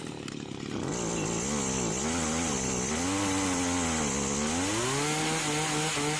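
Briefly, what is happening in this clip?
Stihl HS80 hedge trimmer's small two-stroke engine being pull-started.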